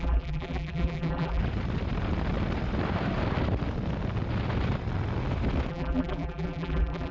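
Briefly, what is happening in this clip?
Motorcycle on the move: a steady rush of wind over the microphone with the engine running underneath.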